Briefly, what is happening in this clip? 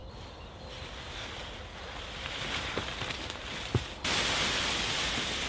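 Rustling of green conifer boughs being pulled and broken off a tree by hand.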